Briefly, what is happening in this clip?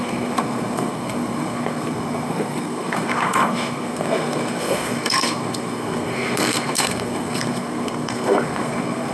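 Scattered small clicks, taps and scrapes of metal thumb screws and washers being turned down by hand against a carbon-fibre plate, with rubber isolation bushings between them. A faint steady hum runs underneath.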